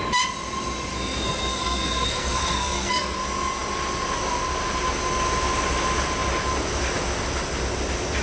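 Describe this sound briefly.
Loaded tank cars of a freight train rolling slowly over the crossing, their wheels squealing steadily for most of the time.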